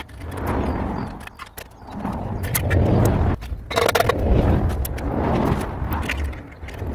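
Steel frame pieces of a cement mixer stand being handled and fitted together on gravel: irregular metal clinks, knocks and scrapes, with a sharper knock about halfway through.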